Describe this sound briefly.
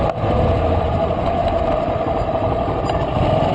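Motorcycle engine running steadily at low speed.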